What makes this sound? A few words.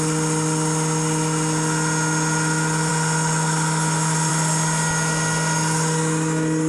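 thickness planer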